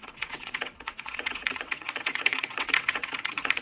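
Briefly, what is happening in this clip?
Fast typing on a Razer BlackWidow Chroma mechanical keyboard with clicky Razer Green switches, the Razer equivalent of Cherry MX Blue.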